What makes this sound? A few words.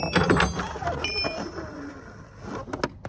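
ratchet strap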